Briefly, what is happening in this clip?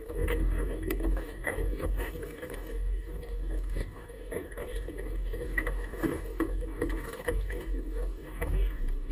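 Inflatable boat under power on choppy water: a steady low rumble with irregular slaps and splashes of the hull on the waves.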